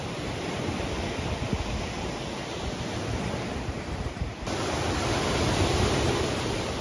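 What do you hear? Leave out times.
Wind on the microphone over the wash of lake waves breaking on the shore.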